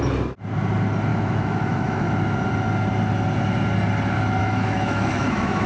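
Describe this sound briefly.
New Holland T7050 tractor pulling a trailer drives past.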